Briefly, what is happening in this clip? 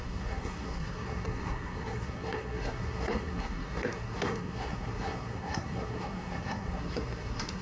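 Metallic clicks and latch snaps of a newly fitted Schlage F-series tubular keyed knob being worked as the door is tried.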